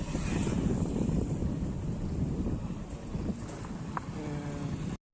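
Wind buffeting the phone's microphone on a moving motorcycle, over a steady low rumble of engine and road. A brief voice comes in near the end, and the sound cuts off suddenly.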